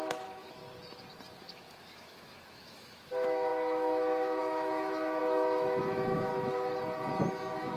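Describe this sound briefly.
A horn sounding several steady tones together.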